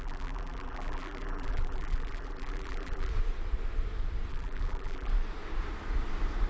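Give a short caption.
Jet engines of an Airbus A350-1000, its Rolls-Royce Trent XWB-97 turbofans, running with a steady low rumble and a held whine.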